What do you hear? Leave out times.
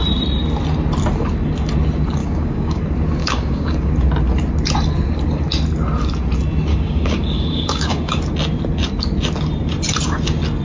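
Close-miked chewing of chicken biryani eaten by hand, with wet mouth smacks and short clicks scattered throughout, over a steady low background hum.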